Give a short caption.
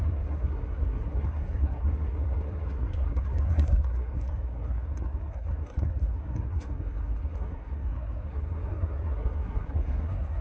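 Mercedes W124 220CE's 2.2-litre four-cylinder engine and its tyres on the road while driving at a steady pace, heard as a constant deep rumble. Small clicks and rattles come through now and then.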